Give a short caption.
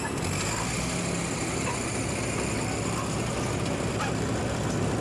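Ford 8N tractor's four-cylinder flathead engine running steadily under load while pulling a disc harrow through loose soil.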